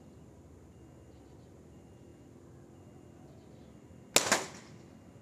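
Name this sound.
air rifle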